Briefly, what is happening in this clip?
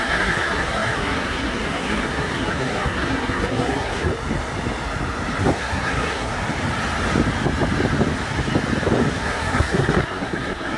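Container freight train behind an electric locomotive passing at speed: a steady rush of steel wheels on rail.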